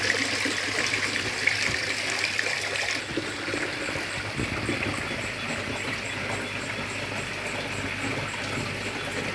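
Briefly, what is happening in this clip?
A steady trickle of water pouring into a pond, splashing onto the surface.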